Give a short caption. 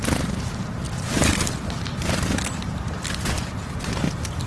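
Small tits pecking and scrabbling in a pile of sunflower seeds on snow close to the microphone and flitting in and out.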